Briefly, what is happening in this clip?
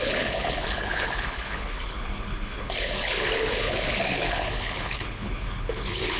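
Juice poured back and forth between two plastic jugs to mix it.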